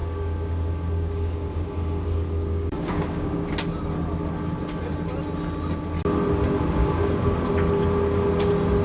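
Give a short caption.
Detachable gondola lift's top-station machinery running: a steady hum with several held tones, with occasional clicks and knocks as cabins pass through the station.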